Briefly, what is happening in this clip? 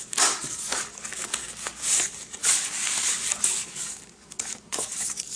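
Paper and thin card rustling and sliding as a stack of printed brochures is pulled out of a cardboard folder's pocket, with a series of short taps and scrapes against the table.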